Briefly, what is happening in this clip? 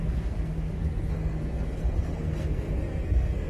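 Airbus A321 cabin noise while taxiing: a steady low rumble of the jet engines and airframe with a constant hum underneath, heard from inside the cabin.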